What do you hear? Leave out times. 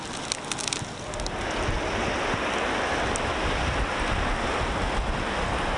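Sleet pellets ticking sharply and irregularly.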